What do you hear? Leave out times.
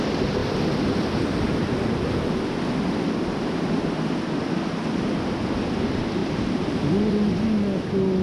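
Whitewater river rapids rushing around an inflatable raft as a steady, loud wash of water noise, with wind buffeting the microphone.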